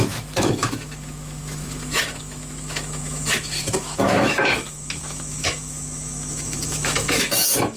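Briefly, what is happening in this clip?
Scattered light clicks, taps and clatter of a steel rule, combination square and pencil being picked up, set down and slid on a wooden workbench while timber is marked out, over a steady low hum.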